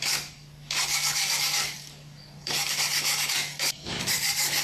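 Scratchy rubbing noise in four bursts of up to about a second each, over a steady low hum.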